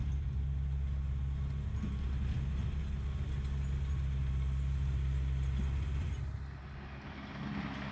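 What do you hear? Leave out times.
Diesel engine of a 1988 Caterpillar D4C bulldozer running steadily under load as it works shale gravel.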